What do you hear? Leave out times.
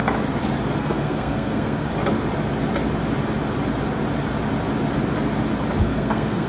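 Steady fan hum, with a few faint light taps and clicks scattered through it as a thin wooden rail is fitted against plywood frames.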